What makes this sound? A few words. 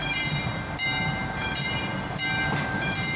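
crossing bell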